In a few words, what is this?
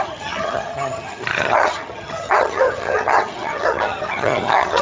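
dog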